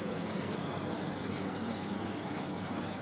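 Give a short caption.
Crickets chirping in a faint, steady high trill.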